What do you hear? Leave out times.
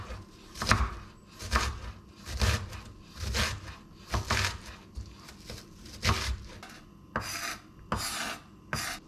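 Chef's knife chopping an onion on a bamboo cutting board.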